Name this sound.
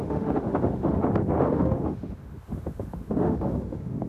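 wind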